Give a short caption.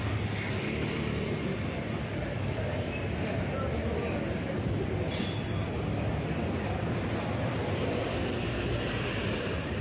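Steady city street noise of traffic, with indistinct voices of people nearby.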